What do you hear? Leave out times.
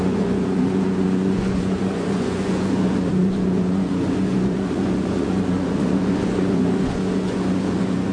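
River jet boat's engine and water jet running hard, heard from inside the enclosed cabin as a steady drone that wavers in pitch.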